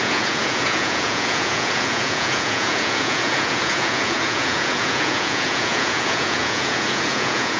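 Heavy hailstorm: hailstones pelting roofs and a wet terrace in a dense, steady hiss, really loud and without a break.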